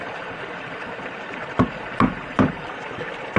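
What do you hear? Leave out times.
Sharp knocks of wood being struck, as in chopping, coming irregularly and often in quick pairs, about twenty in all, over a steady hiss.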